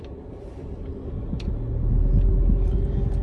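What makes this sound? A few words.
car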